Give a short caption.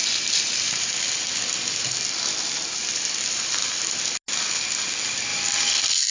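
A paratha sizzling on a hot flat griddle (tawa).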